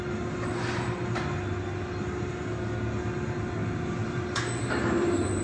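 RAS Turbobend Plus 62.30 CNC sheet-metal folding machine running a bend cycle: a steady drive hum with a held tone, sharp clicks about half a second in, half a second later and again near the end, where it grows louder.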